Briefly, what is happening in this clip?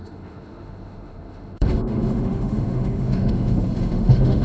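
Dashcam recording from inside a moving car.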